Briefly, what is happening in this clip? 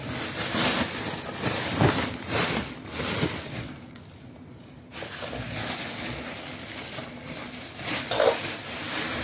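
Thin plastic bag rustling and crinkling as it is handled.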